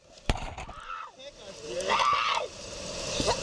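A young girl crying out and wailing in several high-pitched cries during a struggle, with a sharp knock about half a second in.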